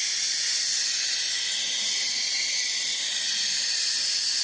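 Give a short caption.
CNC router's automatic tool changer at work: a sharp click.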